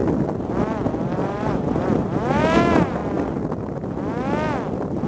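Drone's electric motor whining, its pitch rising and falling in several swells, loudest about three seconds in, under heavy wind noise on the microphone.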